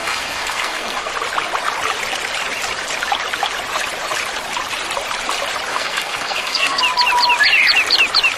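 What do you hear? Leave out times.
Running water of a small stream with birds calling over it.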